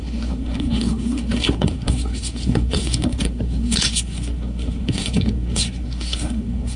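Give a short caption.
Pokémon trading cards and their booster-pack wrapper being handled: scattered small clicks and rustling.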